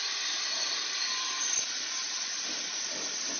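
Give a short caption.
Steady hissing of steam venting from geared steam locomotives, with no clear exhaust beat.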